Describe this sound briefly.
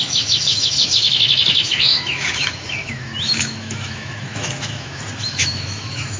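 Birds chirping.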